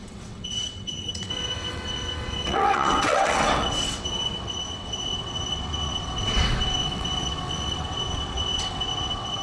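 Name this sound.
ceiling hoist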